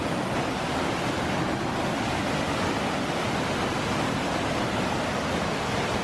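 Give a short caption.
Whitewater cascading over a ledge: loud, steady rushing water with no break.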